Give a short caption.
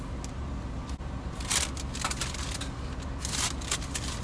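Steady low hum of a car idling, heard from inside the cabin, with frequent small clicks and crackles of things being handled close by.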